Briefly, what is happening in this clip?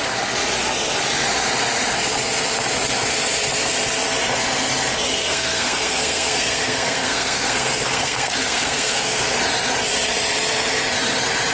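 Shark vacuum running with its crevice tool, a steady motor whine, as it sucks confetti and sequins off carpet with a crunching rattle of debris going up the nozzle.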